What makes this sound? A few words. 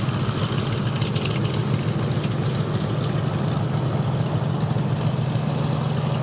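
airboat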